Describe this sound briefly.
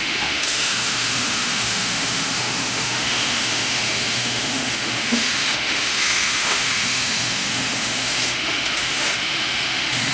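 A workshop machine running with a steady rushing hiss over a low hum.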